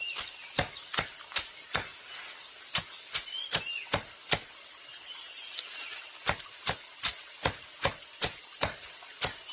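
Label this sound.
chopping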